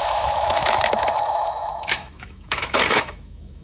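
Loose gravel and dirt pouring from the tipped bed of a model dump truck, a steady rushing hiss that stops about two seconds in. A few sharp clatters follow about three seconds in.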